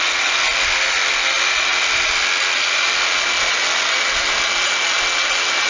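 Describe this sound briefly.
Ryobi jigsaw running steadily as its blade cuts through the plastic tube of an RV black tank wand, with a faint constant whine.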